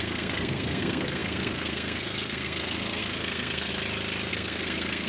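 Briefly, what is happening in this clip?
Outrigger boat's engine running steadily under way, a loud, even drone with a steady hiss over it.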